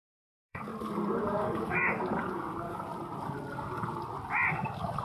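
Water running and splashing from a garden hose onto wet brick paving, a steady wash of noise. Twice, about two and a half seconds apart, a short high pitched call cuts through it.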